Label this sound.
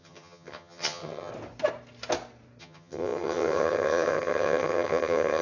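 stand mixer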